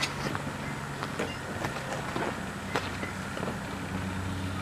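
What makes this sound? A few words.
ambience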